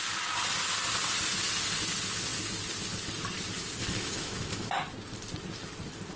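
Water poured into a hot frying pan of ghee-fried semolina, hissing and sizzling loudly as it hits the hot fat. The sizzle fades gradually as the water cools the pan, and there is a short knock about four and a half seconds in.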